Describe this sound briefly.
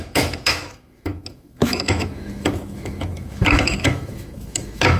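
Hammer blows on the tab lock washer of the gearbox sprocket nut, peening it over to lock the nut.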